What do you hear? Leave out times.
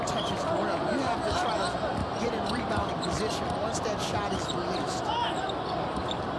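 A basketball bouncing on a hardwood court during live play, with players and coaches calling out. The arena is nearly empty, so there is no crowd noise over the court sounds.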